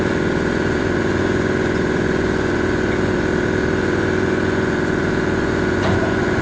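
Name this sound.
motor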